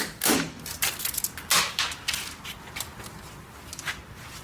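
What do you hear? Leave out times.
A series of sharp clicks and knocks.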